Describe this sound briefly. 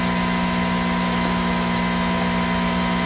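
Steady electrical hum over a faint hiss.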